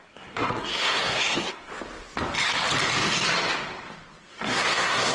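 Rustling and scrunching of bags and camping gear being handled and unpacked, in three long bursts.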